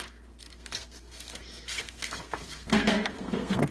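Sheets of paper rustling and crinkling as they are handled and turned over, with a louder flurry of handling about three seconds in.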